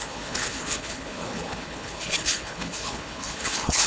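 A plastic paintball hopper handled and turned over: light rustling and scraping, then a sharp plastic click or knock near the end.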